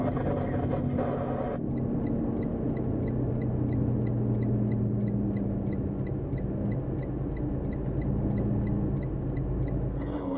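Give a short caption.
A semi truck's engine, heard from inside the cab as the truck slows.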